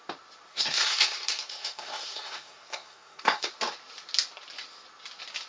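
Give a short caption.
Cardboard boxes and packaging being handled on a tabletop.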